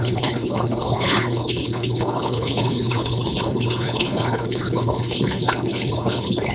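Brown stew chicken simmering in a pan: faint, steady bubbling of the gravy over a low, even hum.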